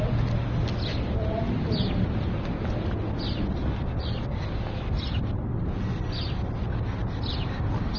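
A bird chirping over and over: short high chirps, each falling slightly, about once a second, over a steady low hum.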